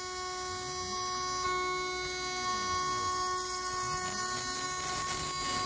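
CNC router spindle whining steadily as an end mill takes a finishing pass around a pocket in aluminum, with a lower tone that rises and falls over and over as the machine moves along the toolpath.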